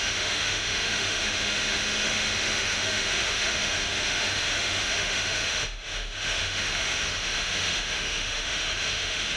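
Onboard sound of an MK Indy open-cockpit kit car at speed on a race track: a steady rush of wind noise over a low engine drone, dipping briefly about two-thirds of the way through.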